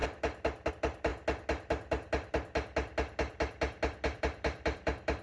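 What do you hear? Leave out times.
Homemade belt-driven power hammer forging a red-hot bar of 1/2-inch 4140 steel.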